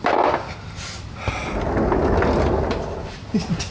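A sharp knock about half a second in, then a mechanic's creeper rolling across a concrete floor as the man lying on it pushes out from under the truck.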